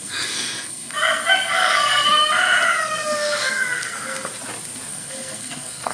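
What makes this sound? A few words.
rooster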